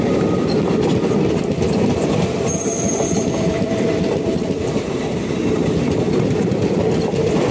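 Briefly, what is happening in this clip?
Passenger express coaches rolling past at speed close by: a steady loud rumble with the wheels clattering over rail joints.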